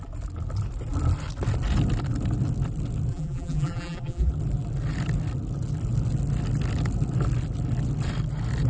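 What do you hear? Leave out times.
Skateboard wheels rolling over rough asphalt.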